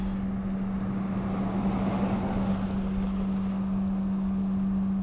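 A steady low engine-like hum under a rushing noise that swells to its loudest about two to three seconds in.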